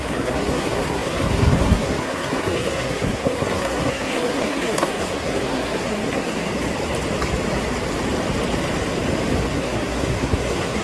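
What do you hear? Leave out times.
River water flowing steadily, a constant rushing hiss.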